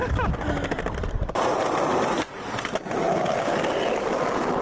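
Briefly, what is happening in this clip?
Skateboard wheels rolling over stone paving, with sharp clacks of the board popping and landing.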